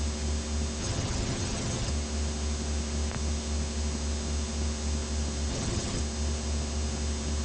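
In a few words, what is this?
tape noise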